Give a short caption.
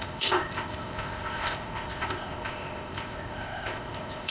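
Bonsai pruning shears snipping twigs off a ficus bonsai: sharp metallic clicks, about eight cuts spread irregularly, some with a short ring of the blades.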